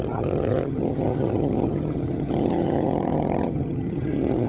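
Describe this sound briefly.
Apollo RFZ pit bike's single-cylinder four-stroke engine running under way, revs rising and falling again and again as the throttle is opened and closed.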